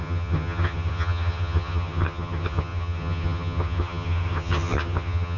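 A boat running through choppy sea: a steady low rumble of engine and wind buffeting the microphone, with scattered sharp knocks and clicks, about nine of them.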